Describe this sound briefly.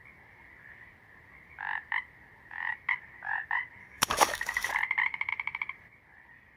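Frogs croaking.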